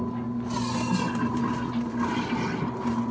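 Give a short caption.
Gassy crude oil and well fluid spurting from a wellhead sample valve into a plastic jug.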